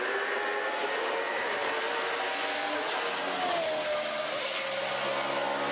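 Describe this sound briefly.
Judd V8 race engine in a hillclimb Mercedes 190 at high revs, approaching and passing close by: loud throughout.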